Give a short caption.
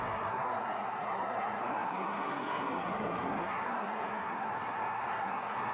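Multi-lane freeway traffic: a steady roar of tyres and engines from many cars and trucks, gently swelling and easing as vehicles pass below.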